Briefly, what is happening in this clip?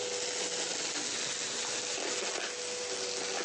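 Upright bagless vacuum cleaner running with a steady motor whine while its floor head sucks up a pile of glittery grit and small hard bits, which crackle, rattle and crunch through the nozzle.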